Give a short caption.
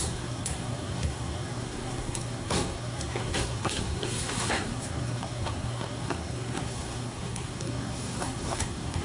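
Shiba Inu eating salmon-head scraps off a ceramic plate: wet chewing and licking with scattered sharp clicks, over a steady low hum.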